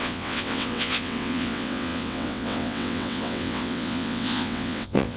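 Media blaster spraying abrasive onto the boat's rudder to strip the old bottom paint: a steady rushing blast with a constant hum under it, a few sharp clicks near the start, cutting off about five seconds in.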